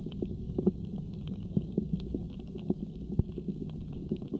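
Underwater ambience picked up by a submerged camera: a steady low rumble with many short, irregular clicks and crackles, several a second, a sharp one about three seconds in.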